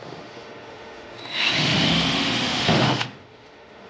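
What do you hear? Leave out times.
Cordless drill drilling out holes in a pickup's bed side rail, with a high whine.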